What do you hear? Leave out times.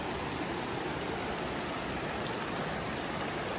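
Natural hot-spring river rushing and splashing over rocks in shallow rapids.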